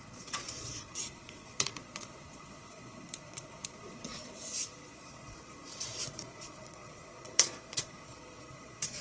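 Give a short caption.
Scattered light clicks and taps of hard plastic as a Poqet PC palmtop computer's case is screwed up, handled and opened out.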